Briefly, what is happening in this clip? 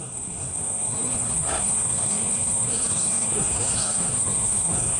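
Insects chirring steadily at a high pitch.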